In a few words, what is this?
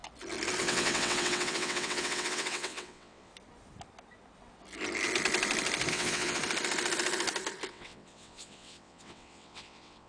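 sewing machine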